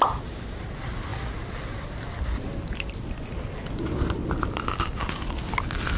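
Close-miked biting into a macaron: small crisp cracks of the shell and wet mouth sounds from about halfway through, over a steady low rumble. A single short sharp sound stands out near the start.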